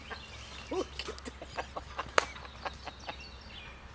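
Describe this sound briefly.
Wild turkeys clucking: a scattering of short, sharp clucks, some with a quick rise and fall in pitch.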